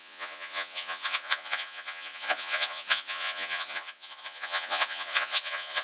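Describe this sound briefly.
Small machine screws and a screwdriver clicking, scraping and rattling against the metal chassis and circuit-board plate of an avionics receiver being screwed back together: a run of irregular light metallic clicks with brief lulls.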